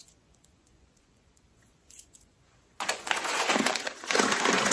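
Plastic packet of hard film-wax beads crinkling as it is handled, starting suddenly about two and a half seconds in after near quiet with a few faint ticks.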